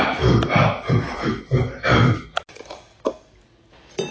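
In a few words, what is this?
breathing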